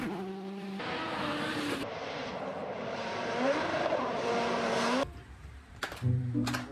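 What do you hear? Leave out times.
Rally car at speed on a gravel stage, its engine pitch rising and falling through gear changes as it approaches.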